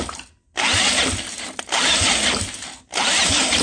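Small single-cylinder engine being cranked over in three bursts without starting. It seems to be sparking at bottom dead centre instead of top dead centre, so the ignition timing is off.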